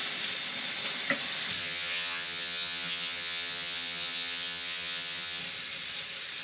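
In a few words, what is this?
water tap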